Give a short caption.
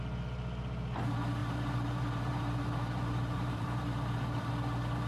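Diesel engine of a combine harvester running steadily.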